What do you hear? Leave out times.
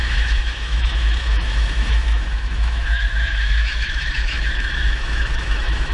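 Racing kart engine running at speed, recorded from an onboard camera, its note shifting up and down in stretches with throttle through the corners. It sits under a heavy wind rumble on the microphone.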